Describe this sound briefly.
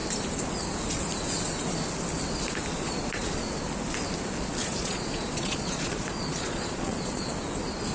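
Outdoor insect chirping, a steady high-pitched buzz with a faint repeating chirp, broken by a few sharp clicks.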